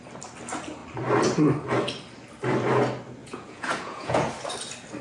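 Men tasting olives, with two short, steady closed-mouth "mmm" hums about a second apart and wet mouth clicks and smacks around them.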